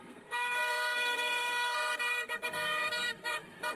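Vehicle horn sounding: one long steady blast starting about half a second in, then broken into a string of short honks near the end.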